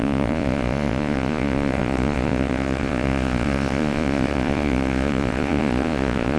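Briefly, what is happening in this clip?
Running noise of a Transperth Bombardier B-series electric multiple unit heard inside the carriage.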